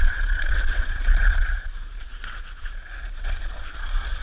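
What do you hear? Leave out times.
Dog sled running over river ice and snow.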